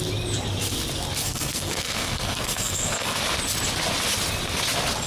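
Gazelle T4 tent's nylon fabric rustling in irregular bursts as it is handled and lifted, growing denser from about one and a half seconds in, with footsteps on wood-chip mulch. A few faint, short high bird chirps.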